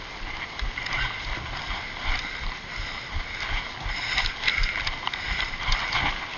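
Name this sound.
footsteps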